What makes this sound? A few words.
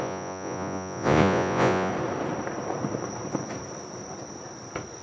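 fireworks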